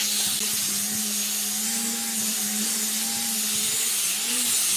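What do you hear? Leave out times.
Electric power tool running steadily on wood: a continuous motor hum that wavers a little in pitch, over a dense high hiss.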